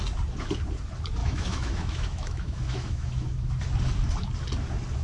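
Wind rumbling on the camera microphone, with faint water lapping and splashing around the pier's pylons.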